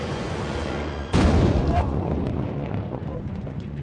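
A large explosive charge detonates about a second in: a sudden, very loud bang that rumbles and dies away over the next couple of seconds.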